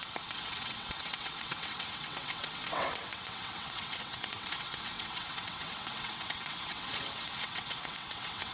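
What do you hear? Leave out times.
Flux-cored arc welding on stainless steel plate: the arc gives a steady crackling hiss, dense with fine rapid crackles, without a break.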